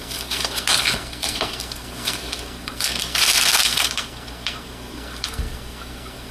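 Plastic zipper bag used as a piping bag crinkling in the hands as whipped soap frosting is squeezed out through the tip, in irregular bursts, the longest about two and a half seconds in, followed by a few sharp clicks.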